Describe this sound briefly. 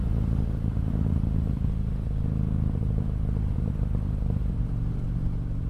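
Harley-Davidson V-twin engine running at road speed with wind noise, heard from the rider's seat.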